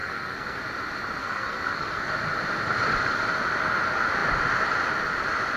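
Whitewater rapids rushing around an inflatable raft: a steady hiss of churning water that gets a little louder about halfway through.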